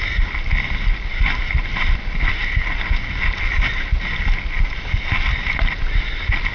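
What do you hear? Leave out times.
Mountain bike riding fast down dirt singletrack, heard from a handlebar-mounted GoPro: wind buffeting the microphone, tyres rolling over the dirt and the bike rattling, with frequent jolts over bumps.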